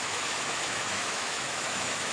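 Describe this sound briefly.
Shallow rocky stream rushing over small cascades and a little waterfall: a loud, steady rush of water, its tone shifting abruptly a few times.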